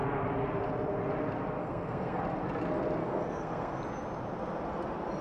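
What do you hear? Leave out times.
Boeing 787 Dreamliner's twin jet engines on climb-out after takeoff.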